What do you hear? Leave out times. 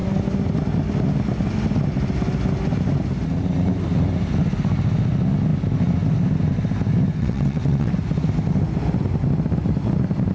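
Rally car engine running and being lightly revved, its pitch rising and falling; the source is most likely the Subaru Impreza's flat-four.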